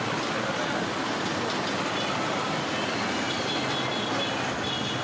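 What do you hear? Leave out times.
Motor-driven sugarcane juice crusher running steadily, its geared steel rollers grinding cane stalks as they are fed through to press out the juice.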